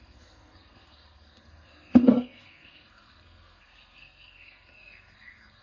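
Misty morning outdoor ambience: birds call with short falling whistles several times over a faint steady high-pitched buzz. One short, loud sound stands out about two seconds in.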